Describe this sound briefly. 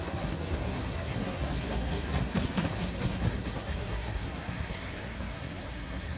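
Freight train of tank cars and covered hoppers rolling past: a steady low rumble and clacking of steel wheels on the rails.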